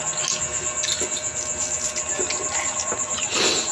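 Steady high-pitched trilling of a cricket, with small clicks and mouth sounds of eating and a short breathy noise about three and a half seconds in.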